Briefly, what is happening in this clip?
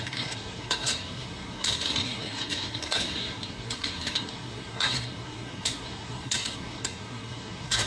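Metal spatula stirring clams in a wok of hot water: irregular sharp clinks and scrapes of metal against the wok and the clam shells, some with a brief ring.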